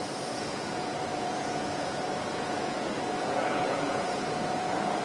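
Steady rushing indoor ambience of an aquarium hall, with a faint continuous hum running through it.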